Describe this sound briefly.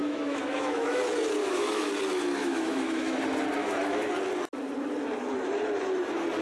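Moto2 racing motorcycles' 600 cc Honda inline-four engines running at high revs, several at once, their pitches overlapping and rising and falling as the riders work the throttle and change gear.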